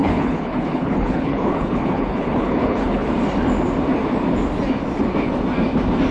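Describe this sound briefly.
Moscow Metro train running through the tunnel between stations, heard from inside the carriage: a loud, steady rumble of wheels on rail with a constant low hum, broken by occasional clacks.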